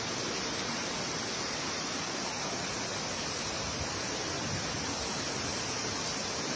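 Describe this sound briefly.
Floodwater rushing across a street: a steady, loud, unbroken noise of fast-flowing water from creeks that have overflowed after heavy rain.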